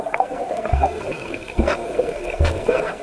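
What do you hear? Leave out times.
Water heard through a submerged camera during a free dive: muffled, uneven gurgling and sloshing.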